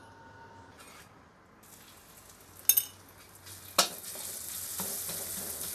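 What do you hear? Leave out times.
Chillies and spices pounded and ground with a pestle in a mortar (ulekan and cobek): a few heavy knocks.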